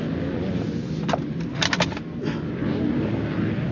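Steady engine noise from motor vehicles, with a few sharp clicks about one and two seconds in.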